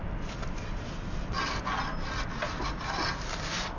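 Dry rustling and scraping of thin baked flatbread sheets handled on a round iron griddle: a run of short rubbing strokes, mostly in the second half.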